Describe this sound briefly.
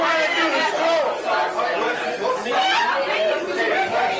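Crowd chatter: many people talking over one another at once, at a steady, fairly loud level.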